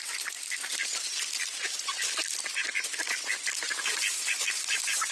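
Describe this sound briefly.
Mallard ducks feeding from a plastic tub of cracked corn and seed.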